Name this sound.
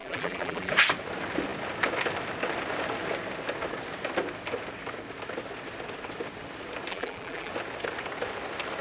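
rain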